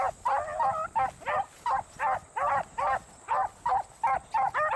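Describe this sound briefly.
Beagles baying as they trail a rabbit by scent.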